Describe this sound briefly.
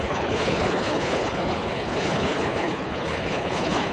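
R160 subway train's propulsion whining in steps that rise in pitch as it gathers speed.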